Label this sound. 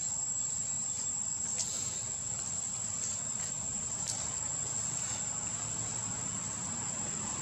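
insects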